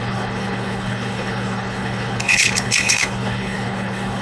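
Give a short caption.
Steady projector hum with a low, even drone.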